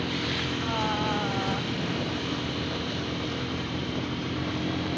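Motorcycle engine running steadily while riding, over a constant rush of wind and road noise.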